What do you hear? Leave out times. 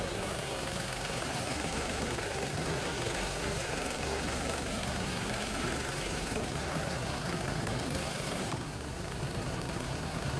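John Deere 5320 tractor's diesel engine running steadily under load, with the hiss of its front rotary sweeper broom scrubbing a gravel road.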